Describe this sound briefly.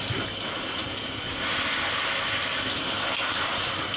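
Handheld shower head spraying water onto a small dog's coat and the shower floor: a steady hiss of running water, with a few small knocks.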